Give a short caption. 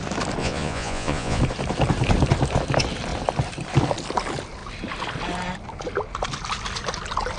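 Clothing brushing against the camera microphone while gear is handled in a kayak.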